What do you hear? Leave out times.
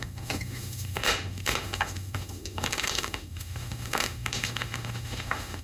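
Hands crushing and crumbling blocks of magnesium carbonate gym chalk and reformed chalk in a bowl of loose powder. A soft, continuous crumbling and crunching runs throughout, broken by sharp snaps as pieces break.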